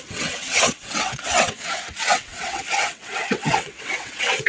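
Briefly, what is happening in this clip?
A two-man crosscut saw cutting through a tree trunk near its base.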